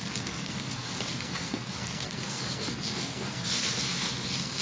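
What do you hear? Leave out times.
Clear plastic wrap crinkling and crackling as it is pulled off a wooden box.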